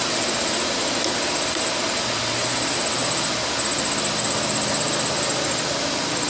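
A faint, high-pitched, pulsing insect trill that comes and goes over a steady hiss, with two sharp clicks half a second apart about a second in.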